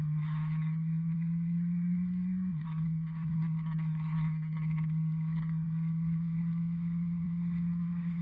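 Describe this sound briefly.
Yamaha FZ1's inline-four engine under way.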